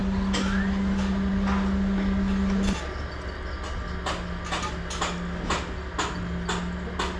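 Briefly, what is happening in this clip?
Building-site noise.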